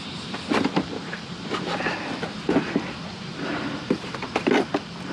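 Plastic parts of a motorcycle's bodywork being handled and worked loose: a series of short, irregular clicks and knocks, the strongest near the middle and about a second before the end.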